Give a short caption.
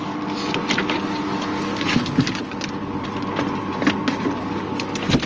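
Espresso-making clatter: a portafilter clinking and knocking against the machine and a knock box as the spent coffee puck is knocked out, over a steady mechanical hum.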